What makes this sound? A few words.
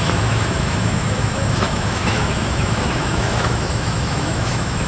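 insect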